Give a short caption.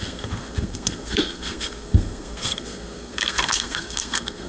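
Scattered clicks, taps and knocks of a one-handed bar clamp being fitted and squeezed down on a motorcycle brake master cylinder, compressing the plunger spring. The clicks come in clusters.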